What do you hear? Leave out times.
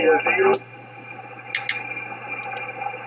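Single-sideband voice from an Icom IC-7610 transceiver, thin and band-limited.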